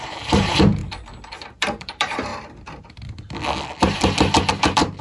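Bosch cordless electric screwdriver driving a screw through a steel strike plate into a wooden cabinet door in short runs. Near the end comes a quick series of ticks, about eight a second.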